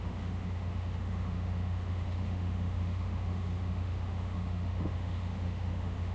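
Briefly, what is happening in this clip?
A steady low hum.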